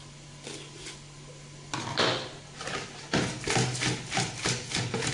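Plastic colander of salted small whole fish shaken by hand in its plastic bowl: a rhythmic knocking and rustling, about four strokes a second, starting about three seconds in after a quieter stretch.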